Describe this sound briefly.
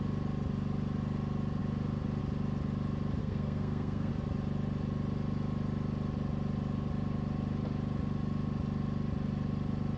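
An engine idling steadily at one constant speed, a low even drone that never revs up or down.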